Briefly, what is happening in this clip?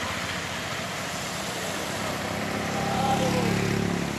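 Rain hiss and tyres swishing on a wet road.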